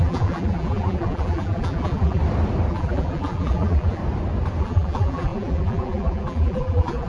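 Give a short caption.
New York City subway train, an R142-family car on the (4) line, running through the station with wheels clattering on the rails.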